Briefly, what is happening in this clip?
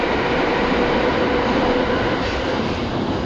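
Vintage Moscow metro car pulling away and accelerating.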